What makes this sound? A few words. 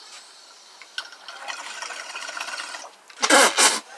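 bong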